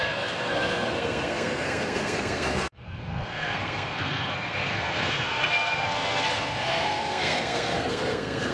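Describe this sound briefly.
Jet airliners taking off at full thrust. A twin-engine Airbus A330's engine noise grows louder as it rolls and climbs away, its whine sliding down in pitch as it passes. After an abrupt cut, a Boeing 737 climbing out makes the same loud, falling jet sound.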